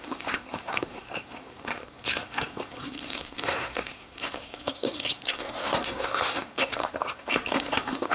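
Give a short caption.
Close-miked eating of sauce-coated mala volcano chicken wings: irregular crunchy bites and chewing throughout, with a few louder crisp bursts.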